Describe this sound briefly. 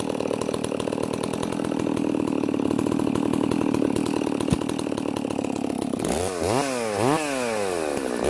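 Farmertec Holzfforma G660 two-stroke chainsaw with a 36-inch bar cutting through a large dry hardwood log at full throttle, its pitch dipping briefly a few times under load.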